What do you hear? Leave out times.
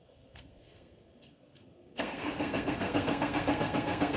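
A vehicle engine being started.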